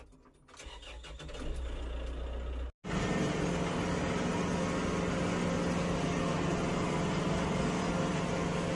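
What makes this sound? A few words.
tractor engine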